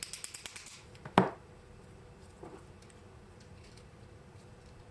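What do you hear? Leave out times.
Screwdriver clicking and scraping against a small metal part on a wooden block.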